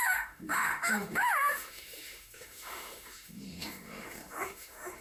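Newborn Rhodesian Ridgeback puppy giving three short, high, wavering squeals in the first two seconds while the adult dog licks it, followed by quieter licking sounds.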